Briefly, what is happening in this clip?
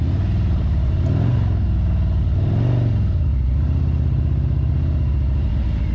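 Harley-Davidson Road King's V-twin engine running steadily while the bike is ridden.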